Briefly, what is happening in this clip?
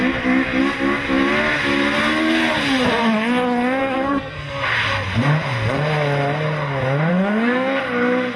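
Historic rally cars driven hard one after another, among them a Ford Escort, a Renault 5 Turbo and an Audi Quattro. Their engines rev high, with the pitch climbing and dropping again and again through the gear changes. The sound changes abruptly from one car to the next several times.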